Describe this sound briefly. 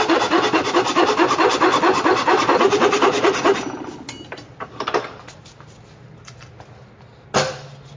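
Japanese-style handsaw cutting the protruding end of a wooden dowel handle flush.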